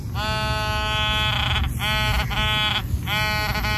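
Orange Garrett Pro-Pointer AT metal detecting pinpointer held in sand, giving a steady buzzing alert tone in three long stretches with short breaks. The tone signals a metal target close to the probe tip, here a buried coin.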